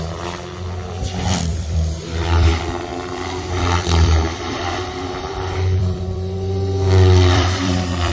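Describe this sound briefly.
Electric Blade Fusion 550 RC helicopter in flight: rotor blades and motor whine going up and down in pitch and loudness with several louder swells as it manoeuvres.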